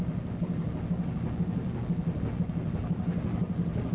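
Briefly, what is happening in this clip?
Boat engine running steadily, a low even rumble with a fast pulsing beat.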